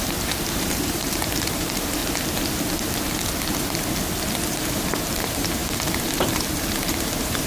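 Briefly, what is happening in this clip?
Seasoned oil sizzling in a frying pan on a propane camp stove: a steady hiss with many small crackling pops.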